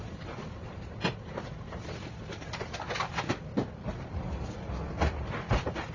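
Kitchen handling at a cutting board: a knife and hands setting down and cutting rolled cake slices, giving a few sharp taps and knocks, the loudest about three and a half seconds in, over a steady low background noise.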